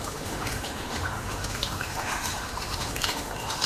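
Thick beef curry bubbling in a wok as it simmers, with many small irregular pops and a spatula stirring through the gravy.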